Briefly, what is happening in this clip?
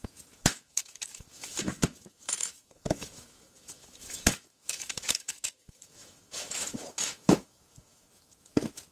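Irregular clicks, clinks and short rustles of hand work on a wooden workbench: a hand pop-rivet gun, loose steel pop rivets and a cast jack body being handled and set down while the jack's base plate is riveted on.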